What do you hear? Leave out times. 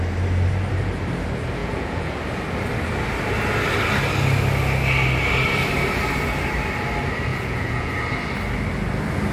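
Road traffic noise: vehicles running past.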